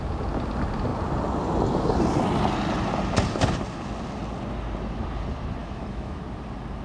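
Building demolition site: wind on the microphone over a steady low rumble of machinery, swelling in the middle, with two sharp knocks in quick succession about three and a half seconds in.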